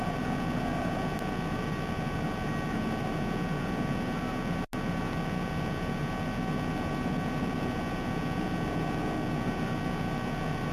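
Steady rushing background noise with a faint hum, broken by a very short dropout about four and a half seconds in.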